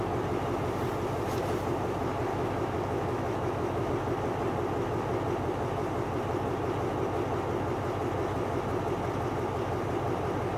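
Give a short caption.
Diesel-electric locomotive idling steadily at a standstill, its engine running with an even, pulsing note.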